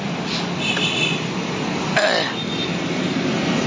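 Street traffic: a steady drone of motorcycle and car engines passing on a busy road, with a short high-pitched tone about a second in.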